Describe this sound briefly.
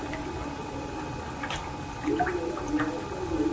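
Wet hands rubbing together and splashing in water in a sink, with small drips and scattered light clicks and splashes.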